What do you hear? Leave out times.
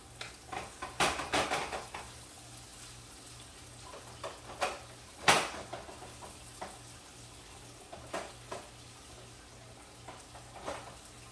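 Pots and pans knocking and clattering on a gas stovetop, with a utensil clinking, in short scattered bursts.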